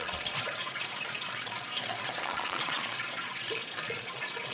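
Thick liquid poured from a basin into a woven strainer bag, trickling and dripping faintly through it.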